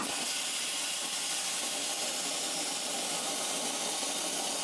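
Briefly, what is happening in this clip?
Plasma cutter torch cutting through steel plate.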